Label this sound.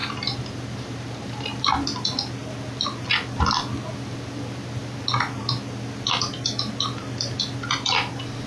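computer mouse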